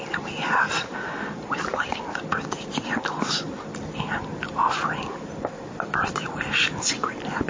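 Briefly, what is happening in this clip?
Soft, close whispering in short broken phrases, with many sharp wet mouth clicks and smacks scattered throughout.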